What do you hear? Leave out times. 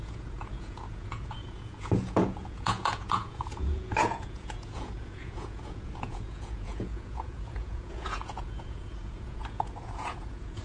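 Small clicks and light knocks from handling a miniature dollhouse china cabinet, its tiny hinged doors and drawers being opened and shut by hand, scattered and irregular.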